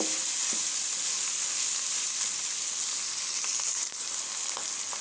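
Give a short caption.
Minced beef and kachnar (bauhinia) buds sizzling steadily in hot oil in a metal pan while being stirred with a wooden spatula, with a few short knocks of the spatula against the pan. This is the bhuna stage, dry-frying the mince and buds on a medium flame.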